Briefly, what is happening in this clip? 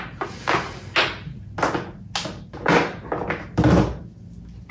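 Handling noises from a white charging cable being pulled out of its box and untangled: a run of short clicks and knocks.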